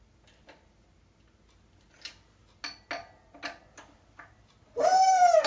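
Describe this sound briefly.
Universal joint being pressed into a driveshaft yoke on a hand-pumped hydraulic shop press.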